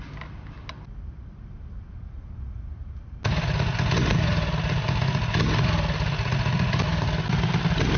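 A few small metallic clicks as the main jet is fitted into the Mikuni VM22 carburettor. About three seconds in, the Predator 212 single-cylinder engine on the drift trike comes in loud under throttle; with the 140 main jet it still bogs audibly, though less than with the smaller jet.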